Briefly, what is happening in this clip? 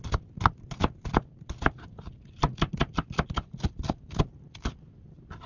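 Kitchen knife chopping on a plastic cutting board.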